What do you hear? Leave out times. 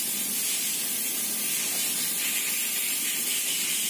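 A steady, loud hiss of noise, even throughout, with no distinct events.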